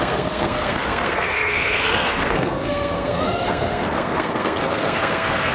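Electric motors of a small RC aircraft whining on board, the pitch swinging up and down with throttle, over a steady rush of wind on the microphone.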